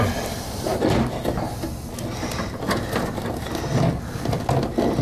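Corsair AX850 power supply being pulled out of the bottom of a PC case: one sharp knock about a second in, then faint scraping and small clicks as the unit and its cables slide out.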